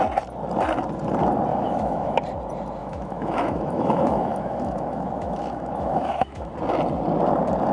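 Skateboard wheels rolling steadily over an asphalt path, a continuous rumble with a few sharp clicks, dropping away briefly about six seconds in.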